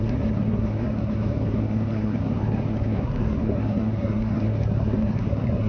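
Boat engine running steadily: a low, even hum with a fast, regular pulse that holds at one speed throughout.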